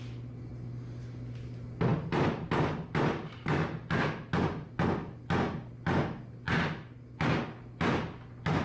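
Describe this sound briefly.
Hand hammer driving nails into cedar boards.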